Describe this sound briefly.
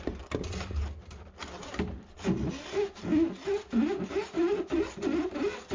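Drum-type drain-cleaning machine running, its spinning cable rasping and scraping in a kitchen sink drain line plugged with grease.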